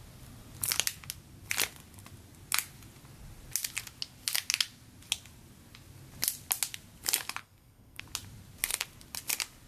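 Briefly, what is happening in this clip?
Clear plastic packaging bags crinkling in short, irregular bursts as bagged squishy toys are picked up, held and swapped by hand.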